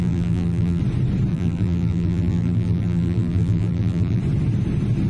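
Steady cabin noise of a jet airliner in flight, heard inside the cabin: a loud, even, low rumble of engines and rushing air that does not change.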